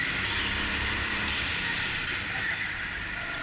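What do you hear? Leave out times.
Rental go-kart engine running under load through a lap, its pitch rising and falling again and again as the driver accelerates and lifts for the corners.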